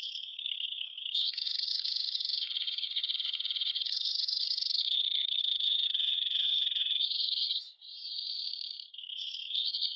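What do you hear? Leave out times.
Domestic canary in breeding condition singing: high-pitched phrases of quick rising chirps alternating with long, fast trills and rolls.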